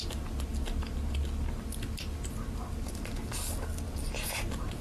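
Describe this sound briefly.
Close-miked eating sounds: biting into and chewing fruit-shaped mousse cake desserts, with many small mouth clicks and a few louder crackling bursts.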